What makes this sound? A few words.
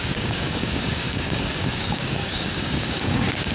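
campfire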